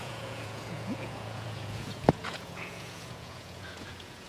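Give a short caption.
Road traffic passing close by: two vehicles go past one after the other, each swelling up and fading away.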